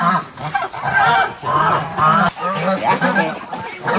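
Geese honking, many short calls overlapping in quick succession.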